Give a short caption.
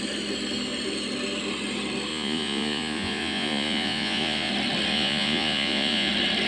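Cotton candy machine running, its motor-driven spinner head whirring with a steady hum as it spins out sugar floss.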